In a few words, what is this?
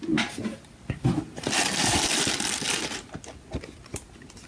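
plastic bag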